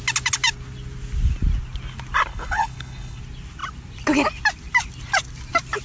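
Chihuahua yapping in short, high-pitched yips: a quick run of about five near the start, then scattered single yelps. A brief low thump about one and a half seconds in.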